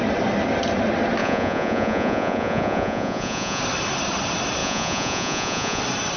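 Steady jet engine noise from fighter jets running on a flight line: a continuous rush that turns brighter about three and a half seconds in, with a faint high whine.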